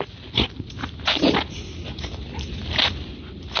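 Irregular crunching footsteps on dry leaf litter and twigs, a few scattered steps rather than a steady rhythm.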